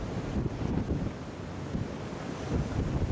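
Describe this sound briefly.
Strong wind buffeting the microphone in irregular gusts, over the steady rush of heavy surf breaking on the shore.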